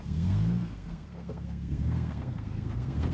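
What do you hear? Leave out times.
Jeep Wrangler's engine revving up and dropping back several times as it crawls over rocks.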